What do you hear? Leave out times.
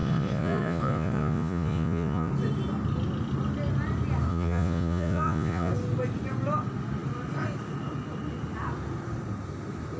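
Indistinct background talk from several people, carried over a steady low hum.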